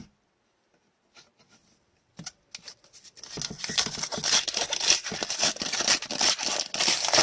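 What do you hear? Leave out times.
Foil wrapper of an Upper Deck hockey card pack torn open and crinkled.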